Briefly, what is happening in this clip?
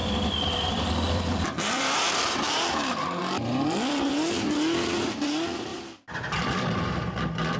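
Supercharged 502 cubic-inch big-block V8 of a 1970 Corvette C3 running loud, revved in several rising and falling sweeps.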